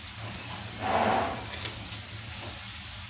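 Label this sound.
fish handling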